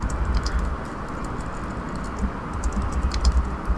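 Typing on a computer keyboard: a quick, irregular run of light keystroke clicks over a low steady hum.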